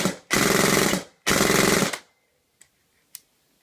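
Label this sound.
airsoft gun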